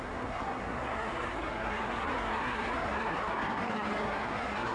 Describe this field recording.
Recorded during audio art workshops "Ucho Miasto" ("Ear City"):